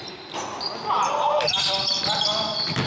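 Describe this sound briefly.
A basketball bouncing on a hardwood gym floor in irregular sharp knocks, under players' voices calling out across the gym.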